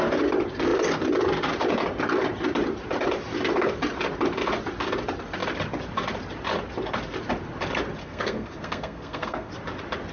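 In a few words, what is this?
goat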